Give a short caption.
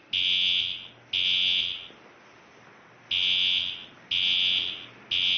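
Siemens fire alarm horns sounding the temporal-3 evacuation pattern.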